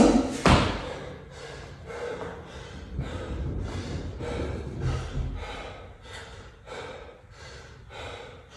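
A person breathing hard and fast after a set of pull-ups, about two loud breaths a second that slowly ease off. Near the start there is a heavy thud as he drops from the bar to the floor.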